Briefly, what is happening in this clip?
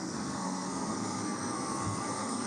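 Peerless HS28HD triple roller bar dough mixer running empty: a steady hum from its electric motor and belt drive, with several held tones.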